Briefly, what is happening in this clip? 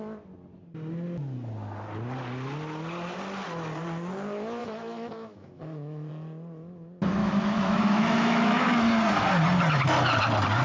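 Rally-prepared Renault Clio driven flat out, its engine revving up and dropping back at each gear change, again and again.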